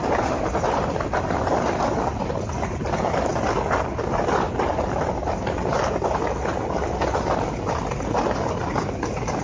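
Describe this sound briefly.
Passenger train running at speed, heard from an open coach door: a steady rush of wheels on rail and air, thick with rapid rattling clicks and knocks.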